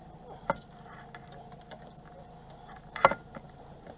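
Two sharp clicks, one about a second in and a louder one near three seconds with a couple of small follow-ups, over the steady low hum of the fishing boat's idling motor.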